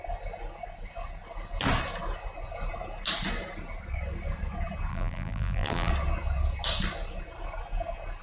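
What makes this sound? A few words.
clicks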